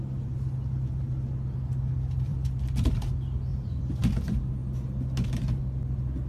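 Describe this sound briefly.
A small dog's claws clicking and tapping on a patio surface in scattered bursts as it hops around, over a steady low hum.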